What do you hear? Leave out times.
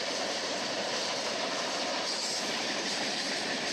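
Freight train cars, mostly tank cars and boxcars, rolling past steadily on the rails in a continuous rush of wheel noise, with a few short clanks now and then.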